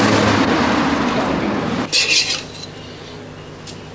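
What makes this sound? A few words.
crockery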